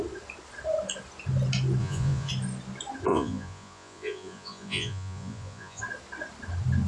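Close-up wet chewing and lip-smacking of grilled skewered street food eaten by hand, with many small mouth clicks and one sharp smack about three seconds in.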